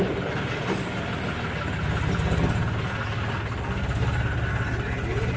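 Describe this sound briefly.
John Deere 5105 tractor's three-cylinder diesel engine running steadily as it pulls a trailer loaded with mud across the yard.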